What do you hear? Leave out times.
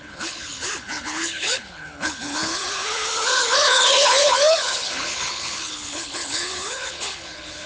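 Small two-stroke nitro engine of a Kyosho MP9 TKI3 1/8-scale RC buggy revving up and down as it laps the track, the pitch climbing and dropping with each throttle burst.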